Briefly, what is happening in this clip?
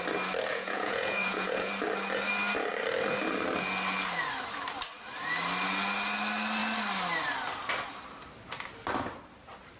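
Electric hand mixer running with its beaters in a bowl of thick cream mixture, beating whipped cream into a Nutella cheesecake filling.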